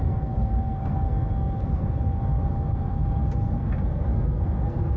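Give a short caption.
Cabin noise inside the Shanghai maglev (Transrapid) train in motion: a steady low rumble of air and running noise. A faint whine through it slowly rises in pitch as the train accelerates.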